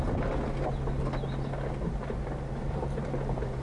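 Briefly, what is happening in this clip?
Jeep Wrangler Rubicon's engine running low and steady while crawling over rocks, with irregular knocks, creaks and clicks from the tyres, suspension and body working over the rough trail, heard from inside the cab.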